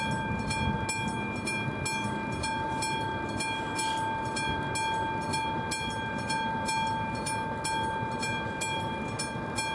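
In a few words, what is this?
crossing bell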